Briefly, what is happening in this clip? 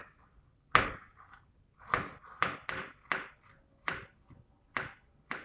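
Kitchen knife slicing garlic cloves thinly on a plastic cutting board.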